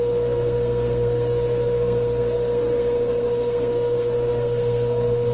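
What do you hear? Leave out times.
Electrolux LFE14 front-loading washing machine in its final high-speed spin.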